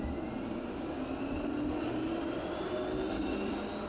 Sound effects > Vehicles
A tram leaving in Tampere, Finland. Recorded with OnePlus Nord 4.
tram, transportation, vehicle